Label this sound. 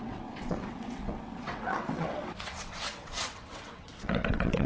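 spoon stirring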